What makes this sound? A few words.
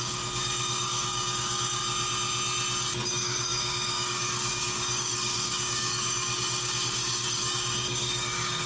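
table saw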